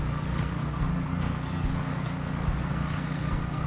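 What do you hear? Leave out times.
Engine of a heavy vehicle running steadily, a constant low hum with no change in speed.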